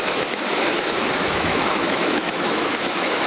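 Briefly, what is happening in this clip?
Ride-on live-steam Shay locomotive and cars running along the track: a steady, loud rushing rumble of wheels on rail, with frequent irregular clicks as the wheels pass over rail joints.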